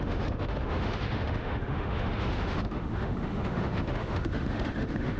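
Loud wind rushing over an action camera's microphone as a Bolliger & Mabillard hyper coaster train speeds along its track, with the train's low rumble underneath.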